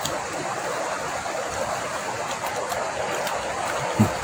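Steady rush of flowing river water, with a few faint ticks and one soft knock near the end.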